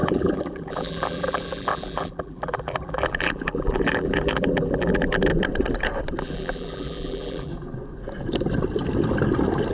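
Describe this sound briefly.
Scuba diver breathing through a regulator underwater.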